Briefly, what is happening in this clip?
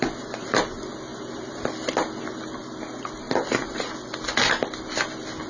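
Husky chewing and tearing at a fabric rope-ball dog toy.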